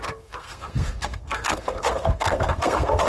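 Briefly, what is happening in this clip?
Hand ice auger's blades cutting into lake ice: a rapid, continuous run of crunching scrapes and ticks as the auger is turned.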